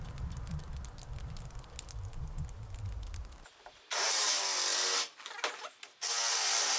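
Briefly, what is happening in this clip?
Cordless drill driving a Malco Turbo Shear attachment through a ribbed steel siding panel.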